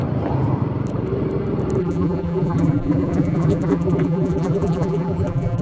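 Small motor scooter engine running steadily while being ridden, heard from the rider's seat, with scattered clicks over it.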